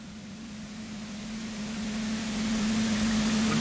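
Steady hiss with a low, even hum from a microphone and public-address setup during a pause in the announcing, slowly growing louder.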